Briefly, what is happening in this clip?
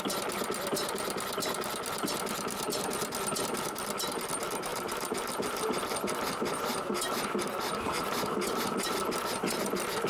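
Small 0.5 hp Reform stationary gas engine, early-1900s first type, running steadily with a fast, even clatter of clicks.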